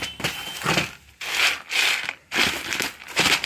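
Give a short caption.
Roasted, skinned peanuts being crushed coarsely under a wooden rolling pin rolled back and forth over them.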